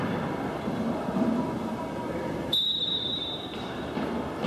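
One steady, high umpire's whistle blast, about a second long, starting abruptly a little past the middle, over the noisy hubbub of a gymnasium.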